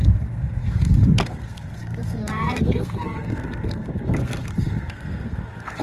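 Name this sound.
water sloshing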